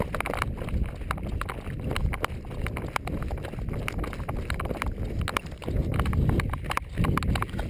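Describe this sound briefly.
Running footsteps of trail shoes on a dry dirt path, an even patter of strikes.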